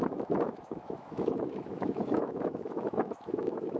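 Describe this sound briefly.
Wind buffeting the microphone in irregular gusts, with crackling.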